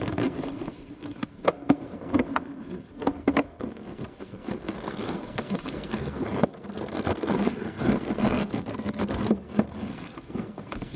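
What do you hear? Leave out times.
Volvo 850 Turbo's rubber and plastic air-intake snorkel being pushed and twisted into place by gloved hands: rubbing and scraping with many sharp, irregular clicks and knocks.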